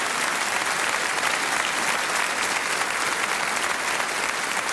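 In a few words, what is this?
applause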